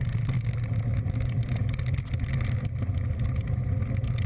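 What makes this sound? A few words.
vehicle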